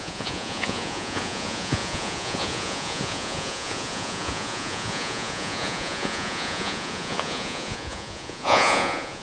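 Steady rustling hiss with faint scattered ticks from footsteps through dry leaf litter and undergrowth on a forest floor. A louder, breathy rush of noise comes about eight and a half seconds in.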